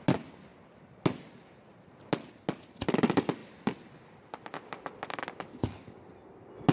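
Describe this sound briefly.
Aerial firework shells bursting in a display: a steady run of sharp bangs, sometimes several in quick succession, with stretches of rushing noise between them.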